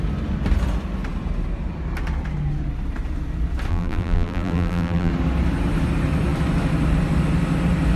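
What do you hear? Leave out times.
Cabin sound of a MAN 14.240 Alexander Dennis Enviro200 single-deck bus under way: its six-cylinder diesel engine hums steadily under the road rumble.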